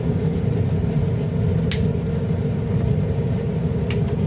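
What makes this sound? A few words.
boiling soup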